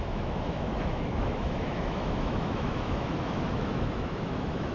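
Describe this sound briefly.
Ocean surf breaking on the beach as a steady wash of noise, with wind buffeting the microphone.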